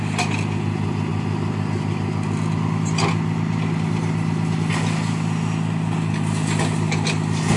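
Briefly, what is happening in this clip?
Tata tipper truck's diesel engine running steadily while it drives the Hyva hydraulic hoist that lifts the loaded body to dump mud.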